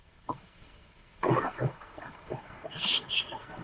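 A faint cough about one and a half seconds in, followed around three seconds by two short hissy sounds.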